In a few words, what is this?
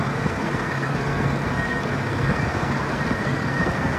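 van engine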